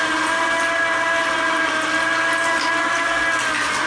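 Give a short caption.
Vertical slow juicer running with a steady motor whine as it crushes carrot pieces.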